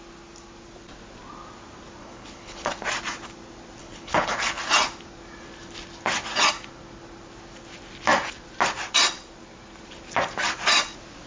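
A kitchen knife slicing gimbap rolls on a cutting board: about six cuts from about two and a half seconds in, each a sharp knock of the blade on the board followed by a short rasp as it goes through the seaweed-wrapped roll.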